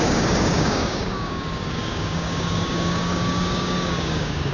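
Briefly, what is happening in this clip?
Electric motor and propeller of an E-Flite Timber RC plane, heard from a camera on the airframe.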